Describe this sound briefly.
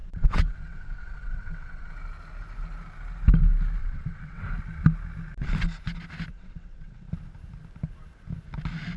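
Outboard motors on rigid inflatable boats running at low speed.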